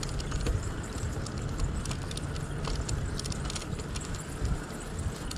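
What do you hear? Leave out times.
Bicycle rattling and clicking as it rides over pavement, with steady tyre and wind noise underneath.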